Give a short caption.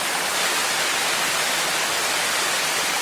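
Mountain stream running over rocks and small cascades: a steady, even rush of water.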